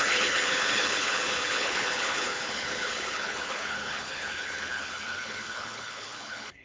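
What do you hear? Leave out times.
Bandsaw running after cutting through a wooden axe handle, its level and pitch sinking slowly as it winds down.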